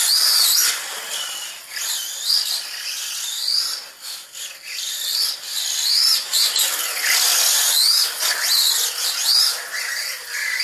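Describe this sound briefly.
Racerstar 2845 5900kv brushless motor of an LC Racing short course RC truck whining in repeated rising and falling sweeps as the throttle is worked.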